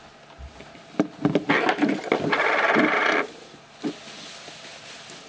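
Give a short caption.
A handmade brass petrol lighter being taken apart by hand: scattered clicks and taps of small metal parts.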